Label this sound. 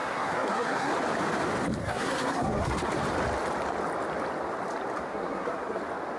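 kayak paddling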